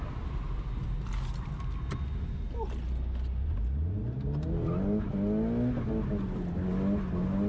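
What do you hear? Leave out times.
Nissan Silvia S15 drift car's engine heard from inside the cabin, the revs rising and falling over and over as it is drifted.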